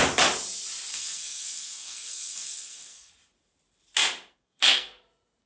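CO2 cartridge inflator blasting gas through the valve into a tubeless bike tire to seat the bead: a loud hiss for about three seconds that fades away, then two short hisses about a second apart.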